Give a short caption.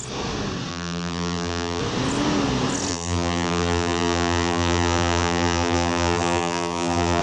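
Toyota Hilux 16-valve four-cylinder petrol engine running while its throttle and gas setting are adjusted, the revs dipping and climbing back again and again. A few sharp clicks sound early on.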